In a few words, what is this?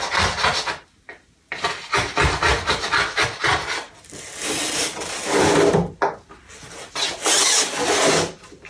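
pencil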